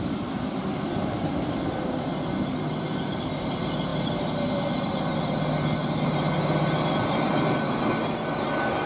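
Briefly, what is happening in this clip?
TransPennine Express Class 802 train running into the platform and slowing alongside, with a rumble of wheels on rail.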